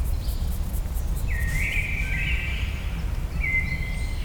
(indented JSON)
{
  "title": "Boowald - sound atmo on a normal day in spring",
  "date": "2016-05-02 11:06:00",
  "description": "This the sound atmosphere during a normal day in spring: Birds, airliners cracking sounds in the forest.",
  "latitude": "47.25",
  "longitude": "7.87",
  "altitude": "556",
  "timezone": "Europe/Zurich"
}